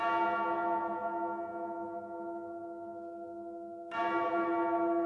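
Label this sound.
bell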